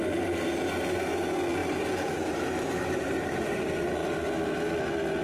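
A pack of 500 cc kart cross buggies racing, their motorcycle engines running together in a steady, dense drone.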